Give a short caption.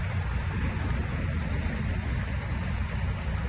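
ChenHan 4GQ-1B sugarcane harvester with its 180 hp engine running steadily: a constant low drone with an even hiss over it.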